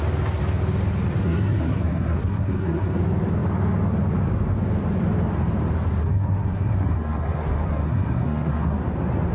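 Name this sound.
engine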